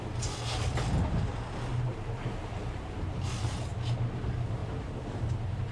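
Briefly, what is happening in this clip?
Boat engine running with a steady low drone, under a constant wash of wind and water noise, with a few brief hissing rushes.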